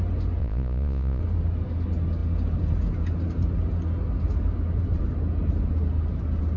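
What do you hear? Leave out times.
Steady road and engine noise inside a car's cabin while driving at highway speed: an even low rumble.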